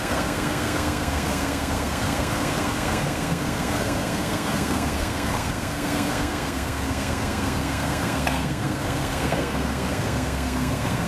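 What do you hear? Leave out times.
Komatsu PC130F hydraulic excavator's diesel engine running steadily, over the rush of river water pouring across a weir.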